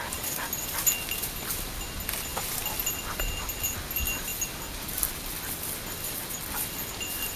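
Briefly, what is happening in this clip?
Hunting dogs barking and whining.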